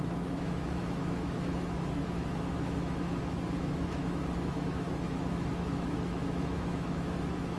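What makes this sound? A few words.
machine hum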